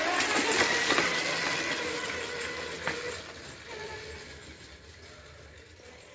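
Electric go-kart's 850 W 36 V DC motor and drive whining up in pitch as it pulls away, then running at a steady pitch with a few knocks, growing fainter as the kart moves off.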